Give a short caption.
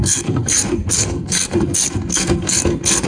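Hand ratchet wrench tightening the bolts of a spare tire carrier bracket on a van's rear door hinge, its pawl clicking.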